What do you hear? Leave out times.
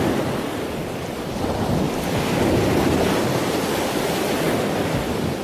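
Ocean waves.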